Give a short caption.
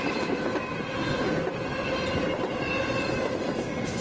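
Intermodal freight train's cars rolling steadily past, wheels clicking over rail joints with repeated wavering squeals from the wheels on the rail.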